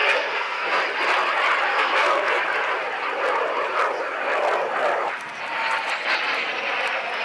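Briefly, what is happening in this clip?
Military jet aircraft flying a display pass: a loud, steady jet rush with a faint high whine that slowly falls in pitch.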